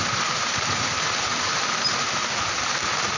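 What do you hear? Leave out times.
Heavy rain falling steadily, an even hiss, with a low rumble underneath.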